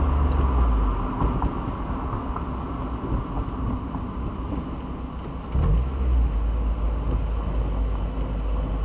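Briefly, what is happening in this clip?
Convertible driving with its top down at low town speed: engine hum with tyre and wind noise, the low engine note dropping and rising a few times as the car slows and speeds up.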